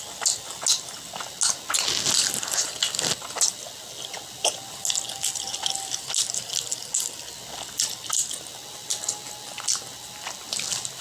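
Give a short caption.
Close-miked chewing and eating of porota dipped in chana masala.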